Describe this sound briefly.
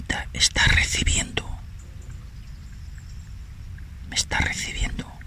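A person whispering quietly in four short bursts.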